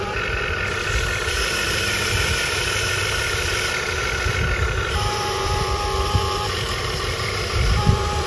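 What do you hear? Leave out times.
Metal RC excavator's electric motors whining as the boom, arm and bucket move.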